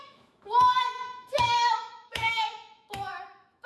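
A boy punching a freestanding rubber BOB punching dummy, about five blows a little under a second apart. Each blow is a sharp smack followed by his short, loud held shout.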